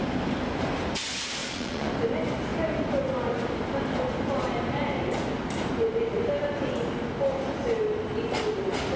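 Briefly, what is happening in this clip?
Diesel-hauled freight train of covered hopper wagons running through a station.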